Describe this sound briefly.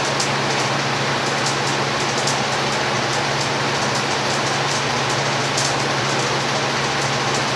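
Steady, even hiss with a constant low hum underneath and a few faint, scattered ticks.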